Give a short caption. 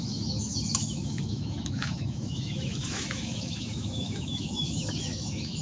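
Small birds chirping and twittering over a steady low outdoor rumble, with a few isolated sharp clicks.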